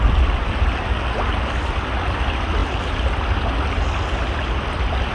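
Stream water running steadily, under a constant low rumble.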